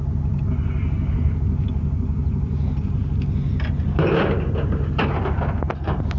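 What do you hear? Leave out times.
An engine running steadily with an even low hum.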